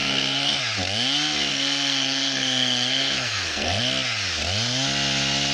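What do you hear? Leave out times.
Two-stroke chainsaw cutting at high revs through an old, dry log packed with termite soil and sand, grit that quickly blunts the chain. Its revs dip briefly and recover a handful of times as the cut goes on.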